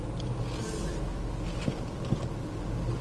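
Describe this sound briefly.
Low, steady rumble of a car creeping forward at idle into an automatic car wash, heard from inside the closed cabin.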